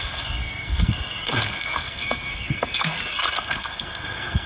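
Water splashing and sloshing in a plastic bucket as hands work in it, with a few sharp splashes and knocks about a second and a half apart.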